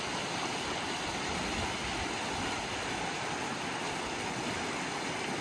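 Fast mountain creek rushing over rocks in whitewater: a steady, even rush of water.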